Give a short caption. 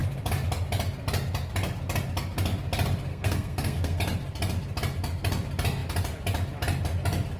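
Harley-Davidson V-twin motorcycle engine idling steadily, with a rapid, even run of exhaust pulses.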